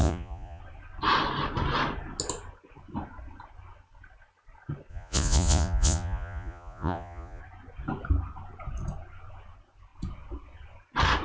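Scattered clicks and taps on a computer keyboard, a few at a time with pauses between.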